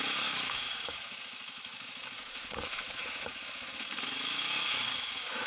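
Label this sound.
ATV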